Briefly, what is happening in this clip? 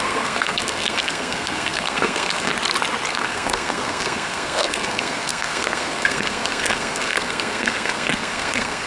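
A dog chewing a raw kokanee salmon.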